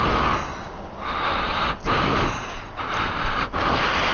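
A person breathing heavily close to the microphone: a run of noisy breaths in and out, rising and falling every second or so.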